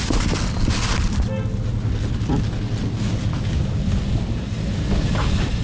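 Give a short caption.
Handling noise.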